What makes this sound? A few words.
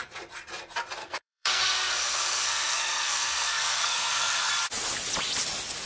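file and drill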